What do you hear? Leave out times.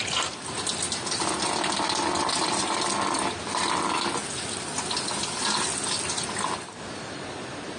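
Water running from an outdoor tap and splashing as raw chicken is rinsed by hand, with scattered drips and splashes.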